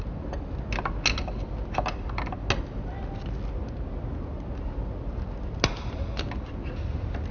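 A screwdriver and metal parts making scattered, irregular light clicks and taps while a Jubilee hose clip is worked on a Cosworth 2.9 24V V6 on an engine stand.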